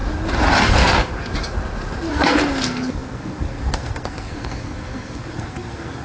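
Kitchenware being handled: two short bursts of clatter and scraping, one about half a second in and one about two and a half seconds in, as a plastic bowl is worked over a steel basin to empty out yogurt, followed by softer faint ticks.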